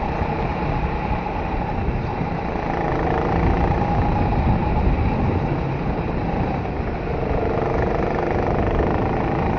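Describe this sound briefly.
Racing go-kart engine running hard, heard from the kart, its pitch rising and falling several times as it accelerates and lifts through the corners, over a steady low rush of wind and track noise.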